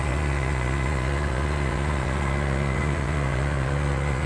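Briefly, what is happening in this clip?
Fishing boat's inboard engine running steadily under way, a constant low hum with a steady drone of even tones.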